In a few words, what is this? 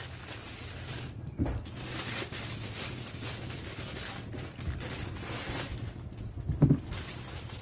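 plastic bag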